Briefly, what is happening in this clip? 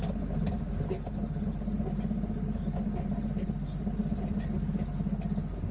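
A tractor engine runs steadily while the dirt-laden wagon it tows rattles and clanks over the bumps, with frequent short knocks.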